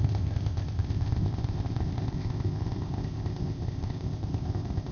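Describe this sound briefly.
Harley-Davidson FXSTi Softail Standard's air-cooled V-twin engine idling steadily, with its loping exhaust pulse and no revving.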